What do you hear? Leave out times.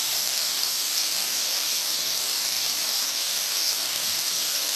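Waterfall pouring down a rock face, heard up close as a steady rushing hiss of falling water.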